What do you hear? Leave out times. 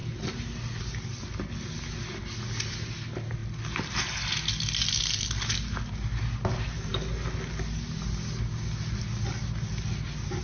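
Sponge in a rubber-gloved hand scrubbing a sink through a thick wet paste of Comet cleanser and Pine-Sol: continuous squishy, gritty rubbing, with three louder, hissing bursts of brisker scrubbing.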